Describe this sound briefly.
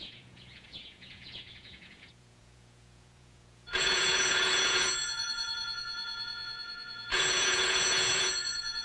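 Telephone bell ringing.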